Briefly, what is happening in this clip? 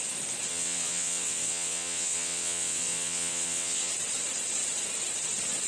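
Heavy rain falling steadily: a dense, even hiss of countless drops with fine pattering, unchanging throughout.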